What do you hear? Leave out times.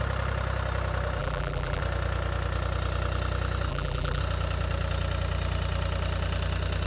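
Diesel engine of a 1980s Ferrari 86RS vineyard tractor running steadily as the tractor is driven.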